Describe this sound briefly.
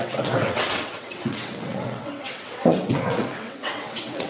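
Two dogs play-wrestling, with whining play noises over the irregular scuffle of their bodies and paws.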